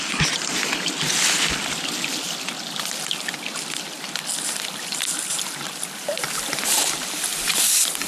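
Kayak being paddled: water splashing and dripping off a double-bladed paddle, with scattered sharp ticks of drips and light swells of splash as each stroke goes in.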